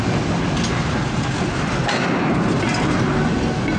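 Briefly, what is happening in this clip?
Freight wagons (flat cars and a tank car) rolling past at shunting speed, their wheels clattering and knocking over the rail joints.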